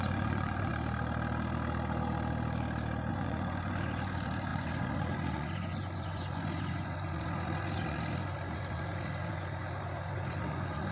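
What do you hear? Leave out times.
Tractor diesel engine running steadily as it drags a leveller through a flooded rice paddy.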